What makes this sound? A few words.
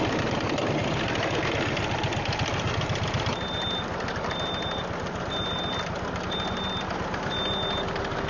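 sawmill, hammer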